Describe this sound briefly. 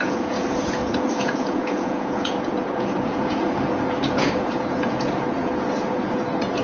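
Small, scattered clicks and taps of a hand working rice and curry on a ceramic plate, eating by hand. They sound over a steady faint hum.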